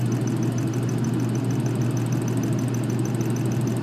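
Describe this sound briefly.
Homemade solenoid engine running steadily, clicking in a fast, even rhythm over a steady low hum.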